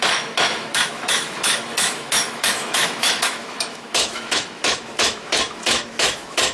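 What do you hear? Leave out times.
A hand hammer striking a steel pin and punch on metal on an anvil, making a hinge by hand.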